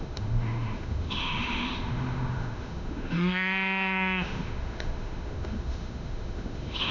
Beselich, Niedertiefenbach - sheep-run at night
meadow with sheep near forest, night ambience
(Sony PCM D50)
Germany, July 2012